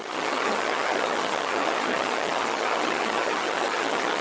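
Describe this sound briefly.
Shallow mountain stream rushing and splashing over rocks as a steady wash of water noise.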